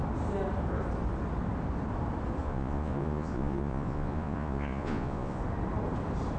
Lithuania, Vilnius, belfry of Sv. Jonas Church
there's a viewpoint on belfry of Sv. Jonas church (45 meters in height) to watch the city's panorama...and here's a soundscape from this height.